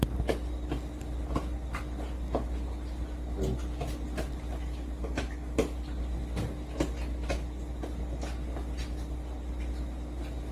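Small dog gnawing a hard stick-shaped chew treat: irregular sharp crunches and clicks as its teeth work the treat, over a faint steady hum.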